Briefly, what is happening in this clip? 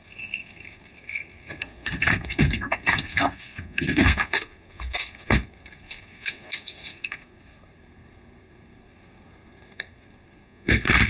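Handling sounds of small workshop work on carbon-fiber door sills and their adhesive tape.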